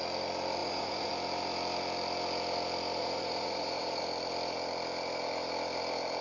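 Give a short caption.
HALO Bolt Air+ portable air compressor running, very loud and steady, as it pumps a tire up toward its set 33 PSI.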